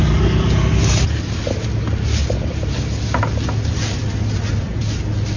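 Steady low rumble of street background with a few short, light knocks spread through it.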